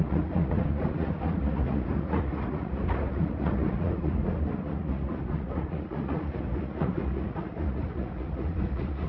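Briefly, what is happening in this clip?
Steam locomotive Victor hauling its coaches under way, heard from a carriage window: a steady rhythmic clatter of wheels over rail joints mixed with the engine's exhaust and hiss.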